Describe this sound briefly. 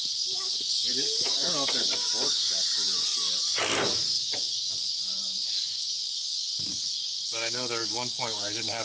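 A steady high-pitched chorus of chirping insects.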